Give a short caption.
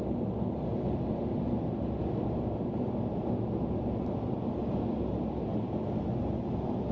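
Steady low rumble of a car's engine and tyres on the road, heard inside the cabin while driving through a road tunnel, with a faint steady hum running under it.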